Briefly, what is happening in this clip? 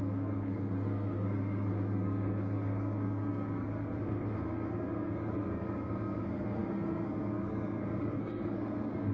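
A road vehicle's engine running steadily while driving.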